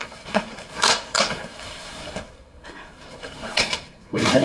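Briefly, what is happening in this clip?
A compostable liner bag rustling as it is fitted into a composting toilet's plastic bin.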